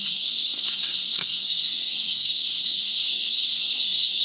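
Steady, high-pitched chorus of insects droning without a break, with a single light click about one and a half seconds in.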